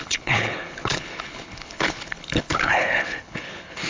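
Ice tools and crampons striking hard waterfall ice: a run of sharp chops about a second apart, with a few quicker small taps at the start.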